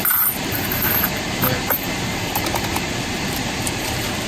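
Steady noise inside a car cabin, with the air conditioning fan blowing on recirculated air. A brief rustle comes about a quarter of a second in, and a single sharp click just under two seconds in.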